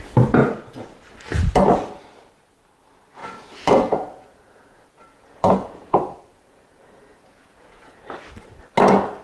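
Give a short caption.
Jack plane with a cambered iron taking light shavings along the edge of a hardwood board.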